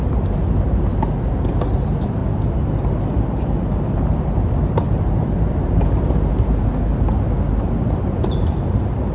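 Tennis balls struck by racquets and bouncing on a hard court: a few scattered sharp pops over a steady low background rumble.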